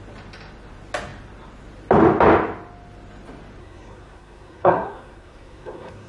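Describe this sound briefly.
Kitchen items being picked up and set down on a wooden shelf and countertop.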